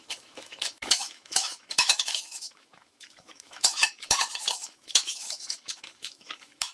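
Chopsticks and a spoon clicking and scraping irregularly against a bowl, scooping up the last of the jjajangmyeon and its black-bean sauce.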